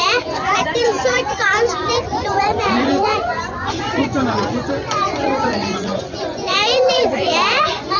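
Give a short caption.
Children talking throughout, several young voices overlapping in a busy chatter.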